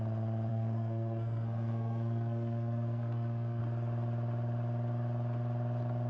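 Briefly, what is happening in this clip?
Lexus IS350's 3.5-litre V6 heard right at the tip of an HKS Hi Power catback exhaust with Invidia midpipe, droning steadily at cruising revs.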